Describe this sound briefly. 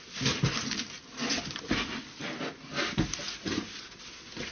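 Sounds of a person scrambling over rock: irregular scuffs and scrapes with a few sharp knocks, mixed with hard breathing.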